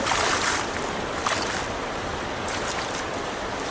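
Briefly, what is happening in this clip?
Shallow stream running steadily over rocks in a riffle, a continuous rushing of water.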